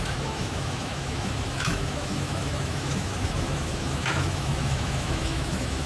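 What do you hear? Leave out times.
Murukku dough rings deep-frying in hot oil, a steady sizzle.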